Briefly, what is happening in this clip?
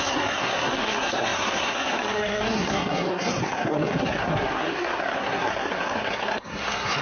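Scania timber truck's diesel engine running as its hydraulic log-loading crane works, with a few knocks. After two abrupt cuts, steady engine and road noise from inside the truck cab while driving.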